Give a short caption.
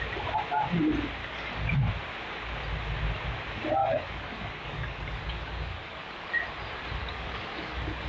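Steady rain hiss.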